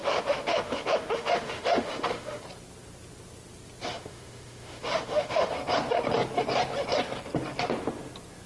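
Meat band saw cutting sirloin steaks through a leg of lamb, meat and bone rasping against the blade at about four or five strokes a second. There are two cuts of about three seconds each, with a pause between.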